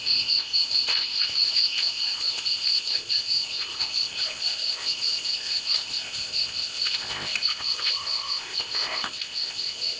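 Crickets chirping in a steady, evenly pulsed high chorus, with a second steady high trill beneath it.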